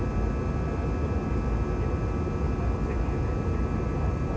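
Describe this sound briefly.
Steady jet cabin noise inside an Airbus A320-200 in flight: a heavy, even rumble of engines and rushing air. Several steady whining tones sit above it, unchanged throughout.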